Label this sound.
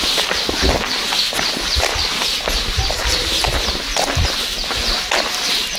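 footsteps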